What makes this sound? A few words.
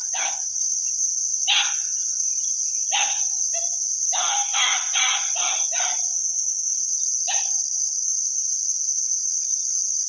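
chicken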